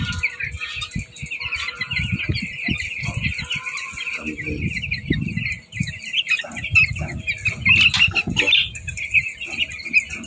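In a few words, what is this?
chicks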